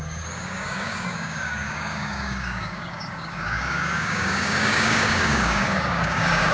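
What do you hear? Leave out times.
Dodge Nitro 4x4 climbing a soft sandy hill track, its engine revving up and down under load as the tyres churn through the sand.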